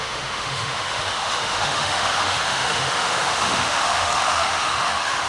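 O gauge model train of Lionel 0-6-0 dockside switcher locomotives with a rotary snowplow and cars, rolling on track on a wooden floor: a steady whirring rumble of motors and wheels that grows louder in the middle as the train passes close by.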